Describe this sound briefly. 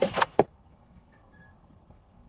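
Ceramic cups and dishes being handled, clinking and scraping against each other. The sound comes in four bursts with short quiet gaps between, and the third is a run of separate clinks.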